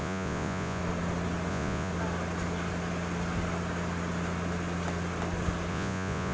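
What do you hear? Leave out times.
Steady low mechanical hum.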